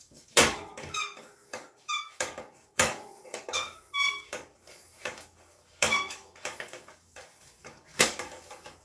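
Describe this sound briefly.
Rubber bicycle tyre being worked off the wheel rim by hand: the tyre bead squeaks and creaks against the rim in short bursts, with irregular knocks and clicks.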